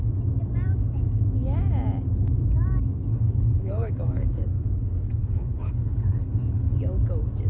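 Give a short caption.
Car cabin noise from a moving car: a steady low rumble of engine and tyres on the road. A small child's short, high voice sounds come now and then over it, without words.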